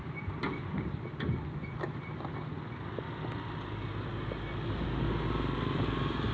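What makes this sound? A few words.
motorcycle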